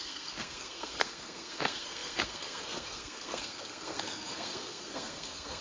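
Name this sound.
footsteps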